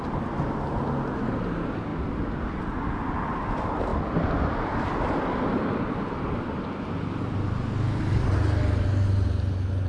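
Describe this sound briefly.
Road traffic noise and rushing air picked up by a cyclist's action camera while riding.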